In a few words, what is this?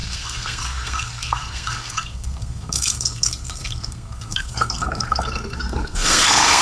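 water tap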